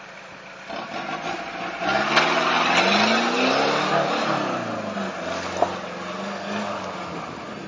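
Opel Frontera 2.3 turbodiesel SUV driving past slowly over a rough dirt track. The engine grows loudest about two and a half seconds in, then its pitch drops and it fades as the vehicle moves away, with tyre noise on the loose ground and a single knock about five and a half seconds in.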